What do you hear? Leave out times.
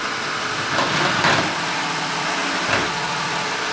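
Samsung Navibot SR8895 robot vacuum running on its default (non-turbo) setting across a tiled floor: a steady whirr of its fan and brushes, with scattered sharp knocks.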